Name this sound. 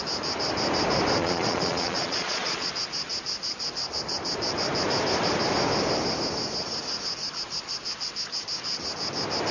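waves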